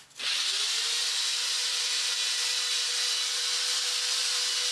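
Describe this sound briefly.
Electric drill wet-sanding a plastic headlight lens with a disc on its backing pad.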